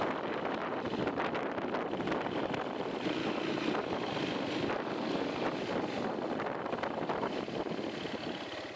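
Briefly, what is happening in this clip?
Small motorcycle engine running at riding speed, mixed with heavy wind noise on the microphone.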